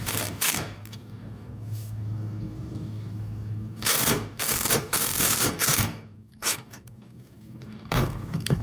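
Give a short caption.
DeWalt cordless drill drilling through a steel conduit clamp's mounting hole into an aluminium frame.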